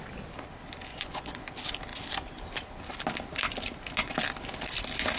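A cardboard phone box being opened by hand, its outer sleeve slid off the inner tray: scattered light rustles, scrapes and clicks, with several sharper ones in the second half.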